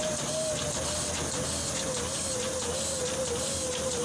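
Small offset printing press running: a steady mechanical hiss and hum with a faint wavering tone, and light clicks repeating about three times a second with the machine's cycle.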